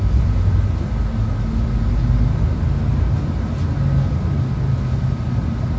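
City bus heard from inside the passenger cabin: a steady low engine and road rumble as it drives, with a thin steady whine above it.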